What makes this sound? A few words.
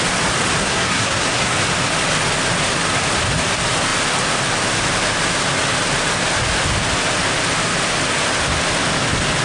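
rain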